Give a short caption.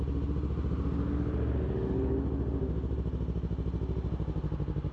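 2016 Yamaha R3's parallel-twin engine running as the bike is ridden.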